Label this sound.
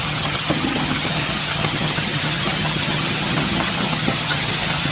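ambient noise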